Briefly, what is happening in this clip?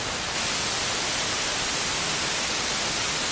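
Steady static hiss, even throughout with nothing standing out from it; the bear's movements are not heard.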